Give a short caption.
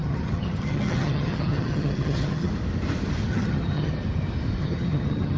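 Union Pacific double-stack intermodal freight train rolling past: the steady rumble and clatter of the container well cars' wheels on the rails.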